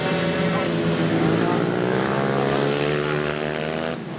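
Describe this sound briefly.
Several small racing minibike engines running hard on a tight circuit, their pitch rising and falling continuously as they rev through the corners and pass by.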